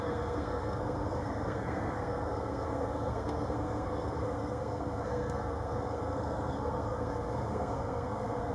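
Steady drone of a Cessna 172RG's piston engine and propeller heard from the ground as the plane flies its landing approach: a low, even hum made of several steady tones.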